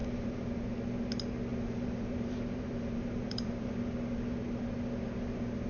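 Three quiet clicks of a computer mouse button, each a quick press-and-release double tick, spaced unevenly over a few seconds, with a faint steady low hum underneath.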